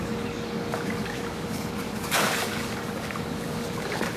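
A short splash of lake water about two seconds in, over small waves lapping at the shore and a faint steady hum, with one sharp click near the end.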